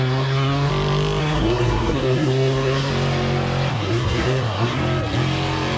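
Big off-road truck engine running loud at a steady rev, then revving up and down through the second half.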